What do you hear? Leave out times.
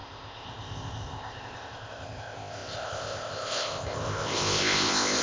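Jet airliner passing low overhead.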